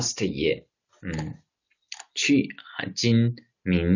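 A man's voice speaking in short phrases with brief pauses between them.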